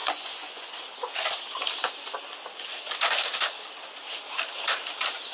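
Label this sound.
clicks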